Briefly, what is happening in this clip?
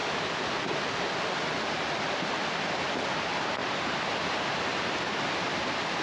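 Stream rushing steadily, an even hiss of running water, with a few scattered sharp clicks.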